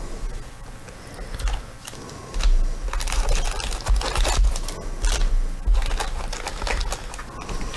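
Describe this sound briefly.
Cardboard trading-card hobby box being opened and its foil-wrapped card packs lifted out and handled: irregular crinkling of foil wrappers and rustling cardboard, with a few knocks against the table.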